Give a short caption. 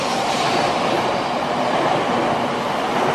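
Tokaido Shinkansen 700 series train pulling out along the platform.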